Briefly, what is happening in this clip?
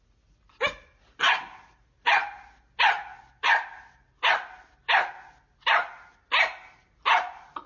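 A young puppy barking at its own reflection in a mirror.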